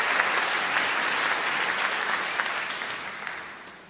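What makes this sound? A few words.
audience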